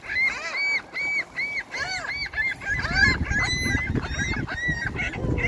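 Gulls calling: a quick series of short, arching cries from several birds overlapping, about three a second.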